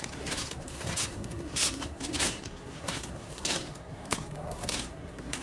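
Footsteps crunching on loose gravel at a steady walking pace, a little under two steps a second.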